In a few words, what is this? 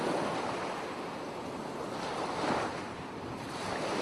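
ocean waves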